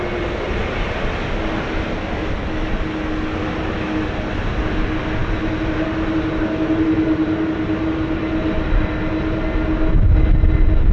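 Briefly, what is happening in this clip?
Boeing 777-200ER's twin turbofan engines running at low thrust as the airliner taxis, a steady jet whine over a broad roar.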